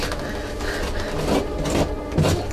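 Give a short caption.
A metal-legged chair knocking and scraping as a person tied to it struggles.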